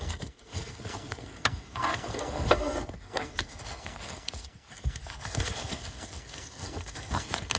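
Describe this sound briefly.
Hands handling a 5.11 Tactical Select Carry Pack.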